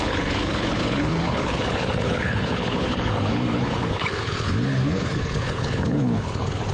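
Dirt bike engine running at idle and being blipped, the revs rising and falling sharply about four times, the last blip near the end the loudest.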